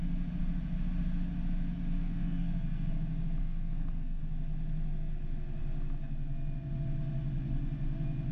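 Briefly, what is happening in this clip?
Cummins NH-180 turbocharged inline-six diesel in an International F-210D dump truck, running steadily while the truck drives along, heard from inside the cab.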